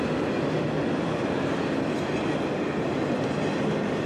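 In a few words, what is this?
freight train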